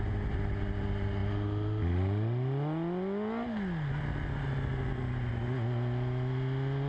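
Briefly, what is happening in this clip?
Suzuki Bandit 250's inline-four engine heard from an onboard camera while riding.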